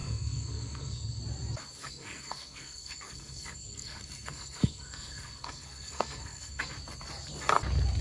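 Insects chirring steadily in two high tones, with scattered rustles and clicks and one sharp knock about five seconds in. A low rumble stops about two seconds in and comes back near the end.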